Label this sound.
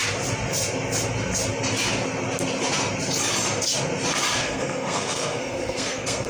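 spoon stirring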